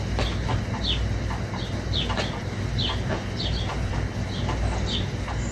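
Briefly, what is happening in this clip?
Marker tip squeaking on the rubber of an inflated balloon while drawing.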